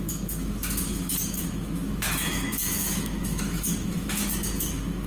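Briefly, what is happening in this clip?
Eastern rosella pecking and husking seeds from a person's open palm: a string of short, dry, crackly bursts at irregular intervals over a steady low hum.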